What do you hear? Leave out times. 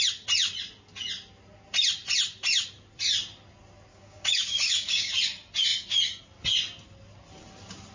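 Indian ringneck parakeets squawking: harsh, high screeches in quick runs of two to four calls, with short pauses between the runs.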